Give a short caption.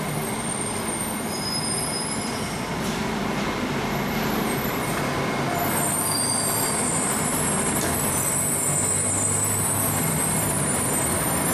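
Bukit Panjang LRT light rail vehicle, a rubber-tyred Bombardier C801-series people mover, running at the station platform with a steady rumble.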